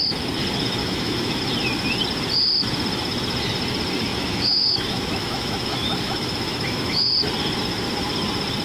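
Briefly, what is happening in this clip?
Bush ambience.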